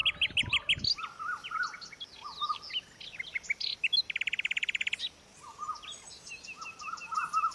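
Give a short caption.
Several birds calling and singing at once: repeated short chirps, fast trills and quick runs of high notes overlapping one another.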